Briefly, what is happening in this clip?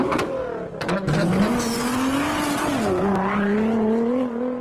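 Performance car engine revving hard.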